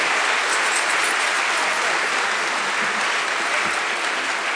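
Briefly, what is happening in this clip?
Audience applauding.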